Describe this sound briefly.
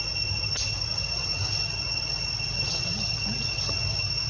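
Steady insect chorus, two high unbroken drones, over a low rumble.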